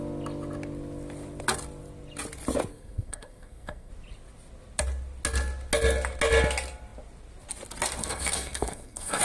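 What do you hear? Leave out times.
Irregular workshop handling noise from working on an old electric water heater's tank: scraping, crinkling and light metal clatter.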